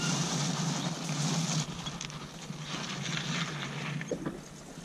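Steady outdoor wind hiss that eases a little about two seconds in, with a few faint ticks.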